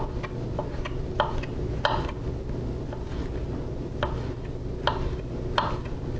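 Chef's knife slicing a shiitake mushroom, the blade knocking on a wooden butcher-block cutting board about a dozen times at an uneven pace, over a steady low hum.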